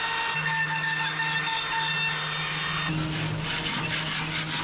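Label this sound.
power tools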